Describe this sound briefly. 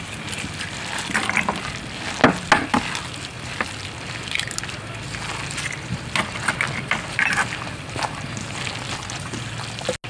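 A plastic-gloved hand squishing and kneading a wet minced-pork and glass-noodle filling in a stainless steel bowl, with scattered sharp clicks and knocks.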